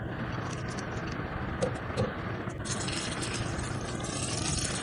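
Two light knocks as pieces of fruit are dropped into a plastic blender cup, then, about three seconds in, a steady splashing hiss of water being poured into the cup over the fruit, which stops at the end.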